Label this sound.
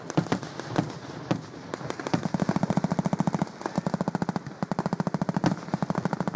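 fireworks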